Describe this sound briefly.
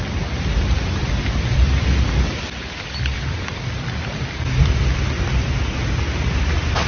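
Steady rain falling on wet pavement and puddles, with a low, uneven rumble underneath that swells a couple of times.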